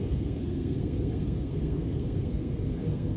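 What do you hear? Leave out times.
Steady cabin noise of an airliner in flight: a low, even rush of jet engines and airflow, heard inside the cabin from a window seat.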